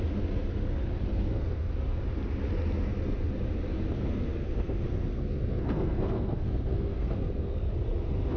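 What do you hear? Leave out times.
Wind buffeting a GoPro's microphone on a moving bicycle: a loud, steady rumble, with road and traffic noise underneath.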